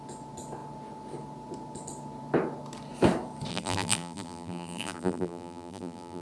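A handful of short, sharp computer mouse clicks, spaced irregularly through the middle of the stretch, over a faint steady electrical hum.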